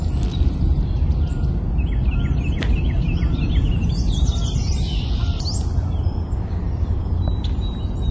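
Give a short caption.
Birds chirping in several short bouts over a steady low outdoor rumble.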